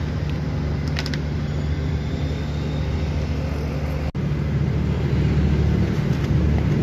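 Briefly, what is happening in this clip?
Steady low mechanical hum of a running machine.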